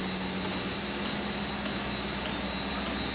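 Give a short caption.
Electric pump motors of a reverse-osmosis water plant running steadily: an even hum and hiss with a constant high whine.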